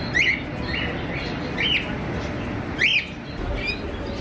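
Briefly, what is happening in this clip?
Budgerigars chirping: a run of short, sharp chirps.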